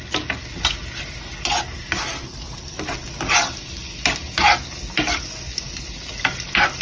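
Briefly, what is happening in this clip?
Food sizzling in a frying pan.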